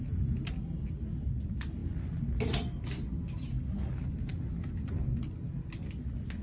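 Clothes hangers clicking and scraping on a metal clothing rail as garments are taken down and handled: a scattered series of sharp clicks, the loudest about two and a half seconds in, over a low steady background rumble.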